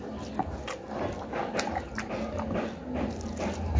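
A person chewing and smacking on a mouthful of rice and fish curry eaten by hand, with scattered short clicks and a louder low thump near the end.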